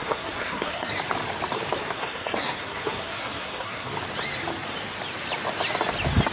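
Ducklings peeping in short, arched high calls every half second to a second, over quick clicks and taps as their bills peck feed off the bottom of a plastic basin of water. A brief low rumble near the end.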